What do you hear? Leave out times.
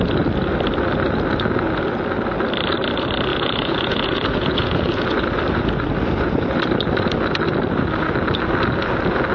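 Steady wind noise on an action camera's microphone as the vehicle it is mounted on drives along, mixed with engine, tyre and traffic noise on a wet road.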